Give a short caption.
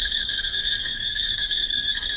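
Night-time chorus of calling frogs and insects: a steady, unbroken shrill trill at two high pitches.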